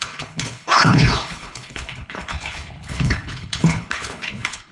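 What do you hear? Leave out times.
Wire fox terrier puppy pushing a Wobble Wag Giggle ball around a wooden floor: repeated knocks and scuffs of the ball and paws, with short bursts of the rolling toy's giggle and the dog's own yips.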